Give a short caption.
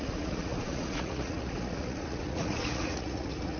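Boat underway: water rushing along the hull and wind on the microphone, over a steady low hum.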